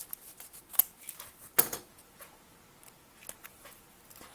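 Razor utility knife cutting the corner off a foil MRE sauce pouch: a few short, sharp clicks and crackles over the first two seconds, the loudest about two seconds in, then faint handling ticks.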